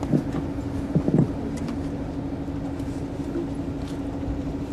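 Tour vehicle's engine idling, a steady low hum heard from inside the cabin, with a few soft knocks about a second in, the loudest near a second and a half.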